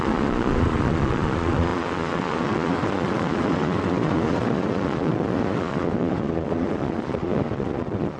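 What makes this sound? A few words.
ocean surf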